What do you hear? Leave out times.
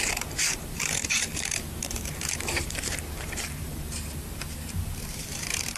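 Small scissors cutting through sheet of craft paper in short, irregular snips, quiet and close.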